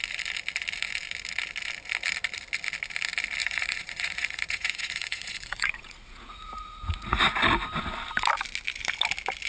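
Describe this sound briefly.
Muffled water noise heard through an action camera's waterproof housing held underwater beside a canoe.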